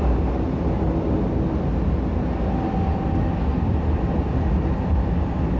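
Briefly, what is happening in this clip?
São Paulo Metro Line 1 train heard from inside the car, running through the tunnel: a steady low rumble of wheels on rails and traction motors.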